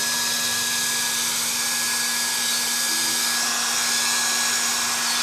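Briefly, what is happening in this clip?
Electric blow dryer running steadily at one constant pitch, drying a freshly bathed cat's fur.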